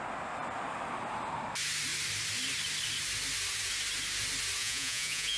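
A dull rushing noise cuts abruptly to a steady high hiss about one and a half seconds in. A bird chirps faintly, then gives a quick run of chirps near the end.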